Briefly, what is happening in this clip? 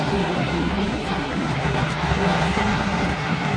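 Diesel engine of a Cat 424 backhoe loader working under load as its front bucket pushes and levels stone aggregate.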